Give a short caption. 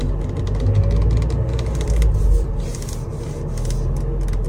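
Mercedes-Benz car engine idling in a steady low rumble heard from the cabin.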